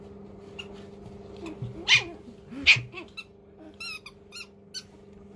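A golden retriever puppy chewing a squeaky rubber duck toy: two loud, sharp squeaks about two and three seconds in, then a quick run of short, higher squeaks. A steady low hum runs underneath.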